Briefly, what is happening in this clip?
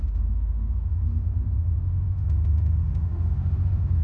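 A bus in motion, heard from inside: a steady low rumble of engine and road noise.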